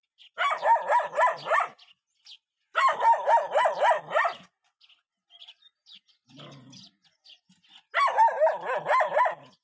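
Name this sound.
dog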